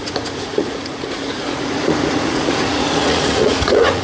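Chili paste sizzling and spluttering as it fries in oil in a pot, stirred with a wooden spatula, over a steady low hum; the sizzle grows louder about halfway through.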